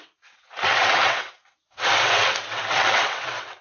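A frozen 2-litre plastic water bottle being handled and shaken: two bouts of crackling plastic and ice rattling inside, the second longer.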